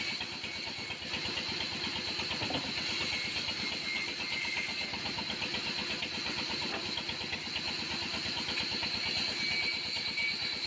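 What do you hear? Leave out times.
Large band saw running steadily and sawing a log into planks, a continuous machine drone with a steady high whine.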